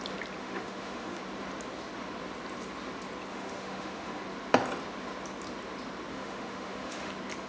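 A metal ladle scooping chicken soup and pieces of chicken into a serving bowl, with wet slopping and dripping of broth. About four and a half seconds in comes one sharp clink of the ladle against the dish.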